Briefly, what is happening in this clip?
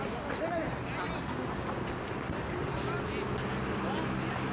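Background chatter from players and onlookers along a football sideline: several voices talking at once in the open air.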